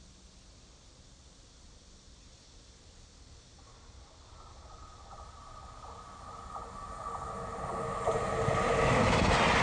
Close to the rails, train runs through, Traffic sound
Zoom H6
Yangmei District, Taoyuan City, Taiwan